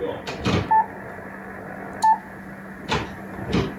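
Yaesu FT-991A transceiver giving two short key beeps a little over a second apart as its front-panel buttons are pressed, among soft clicks and taps of a finger on the panel and main dial. A faint low hum runs underneath.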